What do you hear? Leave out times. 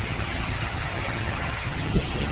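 Small waves washing and lapping against a rocky shoreline.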